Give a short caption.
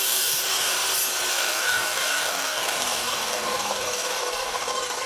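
Evolution EVOSAW380 15-inch cold-cut chop saw.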